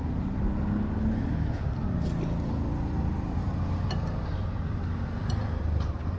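Steady low rumble of road traffic, with a few light clicks scattered through it.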